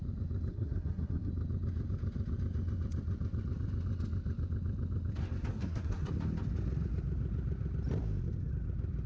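Triumph Rocket III's big three-cylinder engine idling steadily while stationary, with other motorcycles idling close by. About six seconds in, the engine note briefly shifts pitch.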